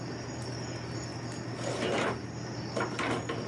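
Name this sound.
grill tongs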